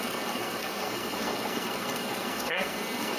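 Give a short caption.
Steady running and trickling water from the saltwater pond's circulation.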